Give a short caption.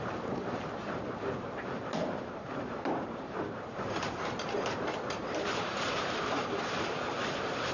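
Old wooden sawmill machinery clattering: gear teeth and a saw carriage knocking and clacking irregularly.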